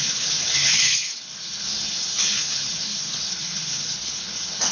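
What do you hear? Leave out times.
Chopped tomato hitting hot oil with green chillies and cumin in a metal pan.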